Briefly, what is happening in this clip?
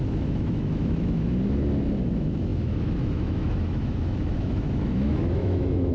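Hangar 9 Timber 110 radio-controlled model plane's motor and propeller, heard from a camera on the plane.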